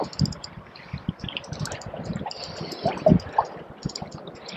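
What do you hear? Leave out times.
Spinning reel being cranked while a hooked fish is reeled in from a kayak: a run of light clicks from the reel, over the wash and lapping of sea water.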